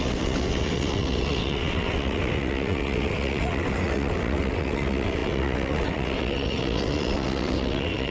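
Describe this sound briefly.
New York City subway train running on the track: a steady rumble of steel wheels on rail, with a faint high wheel squeal.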